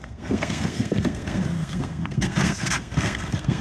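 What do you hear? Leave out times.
Plastic trash bags crinkling and rustling as hands rummage through junk in a dumpster.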